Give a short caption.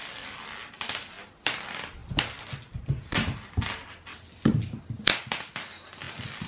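A cat's paws and claws scrabbling, skidding and thumping on a wooden floor as it chases and pounces on a string toy, with repeated sharp knocks and scratchy scuffs between them.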